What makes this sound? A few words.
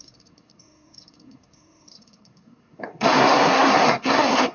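printer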